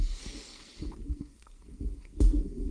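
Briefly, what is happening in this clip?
Close-miked mouth sounds of someone sucking and chewing a hard candy.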